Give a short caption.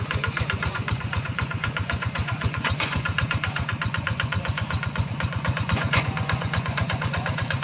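Two-wheel hand tractor's single-cylinder diesel engine running steadily with an even, rapid chug.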